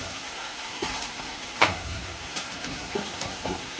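Monkeys walking on a wet corrugated metal roof: a few scattered knocks and rattles on the sheet metal, the loudest thump about two seconds in, over a steady hiss of rain.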